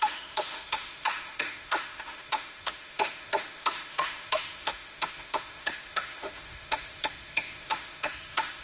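Machete blade chopping into the end of a hollow green bamboo pole: about three sharp, ringing knocks a second, at an even pace, stopping near the end.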